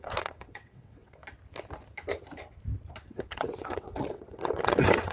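Scattered light knocks and crunchy crackling from gear being handled on a fishing boat. They are sparse at first and grow busier and a little louder near the end.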